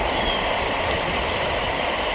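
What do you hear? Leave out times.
Shallow river water running steadily over stones.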